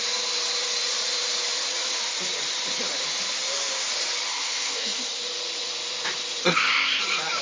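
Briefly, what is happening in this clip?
Parrot AR.Drone quadcopter hovering, its four propellers giving a steady whir with a constant whine.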